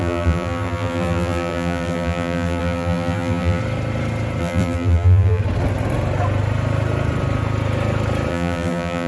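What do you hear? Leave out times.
A motor running steadily with a low, even drone.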